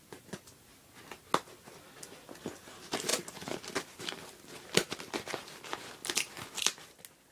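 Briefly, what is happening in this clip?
Cardboard shipping box being pried and torn open by hand.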